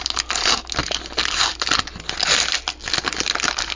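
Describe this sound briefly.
Plastic wrapper of a Heritage baseball card pack being torn open and crinkled, in repeated bursts of crackling.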